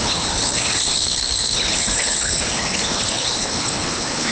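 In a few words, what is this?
insect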